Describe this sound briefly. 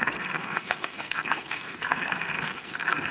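Water from a garden hose pouring into a plastic paddling pool.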